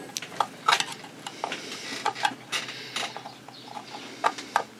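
Irregular small metallic clicks and ticks, about a dozen, as a long screwdriver works against a stuck screw on the feed dog lifter shaft of a Singer 66 sewing machine.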